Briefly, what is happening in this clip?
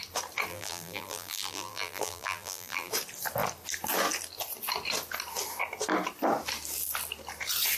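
Close-miked eating: a person chewing and crunching mouthfuls of food.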